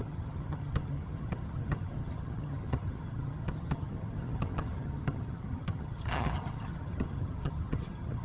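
Basketball bouncing on an outdoor hard court as players dribble: a run of sharp, irregularly spaced bounces over a steady low background rumble, with a short noisy burst about six seconds in.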